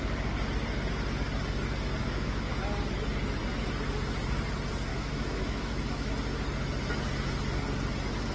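Diesel engines of parked fire trucks running steadily, a loud, constant low hum.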